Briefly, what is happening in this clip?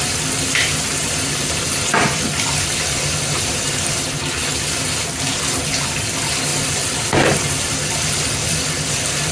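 Kitchen tap running steadily into a stainless steel sink during hand dishwashing, with a sponge scrubbing.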